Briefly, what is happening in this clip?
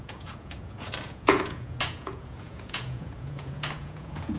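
Scattered sharp knocks and clicks at uneven intervals.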